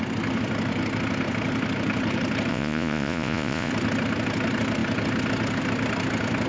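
International Harvester tractor engine running steadily as it pulls a plough through stubble.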